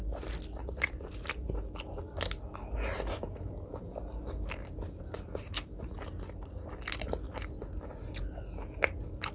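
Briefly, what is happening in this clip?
Close-miked, open-mouthed chewing of a handful of curry-soaked rice, full of irregular wet clicks and lip smacks.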